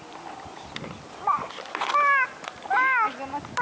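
Three faint, short, high-pitched animal calls, each rising and falling in pitch, coming about a second apart in the second half.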